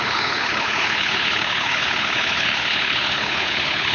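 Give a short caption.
New Holland 480 tractor's diesel engine running steadily under load, driving a wheat thresher through its PTO shaft, with the thresher's drum and belts running alongside in one loud, continuous mechanical din.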